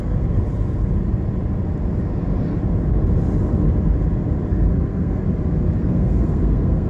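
Steady low rumble of a moving car heard from inside the cabin: tyre and engine noise while driving along a road.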